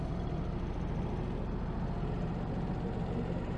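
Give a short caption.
The Kohler engine of a portable band sawmill runs steadily throughout.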